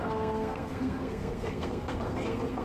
Boone, NC, USA - Edwin Duncan Classroom 200
Teacher and Students talking before Social Work class.